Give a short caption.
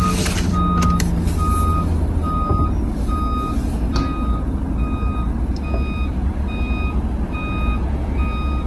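Semi-trailer truck reversing.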